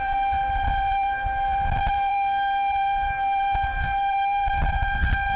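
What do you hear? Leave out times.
Federal Signal 2001-130 outdoor warning siren sounding a tornado warning at close range, very loud: one steady tone with strong overtones that holds without rising or falling.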